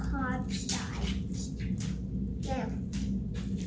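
A child biting and chewing corn on the cob: short, irregular crunching clicks as kernels are bitten off, with a brief voice fragment in the first half second.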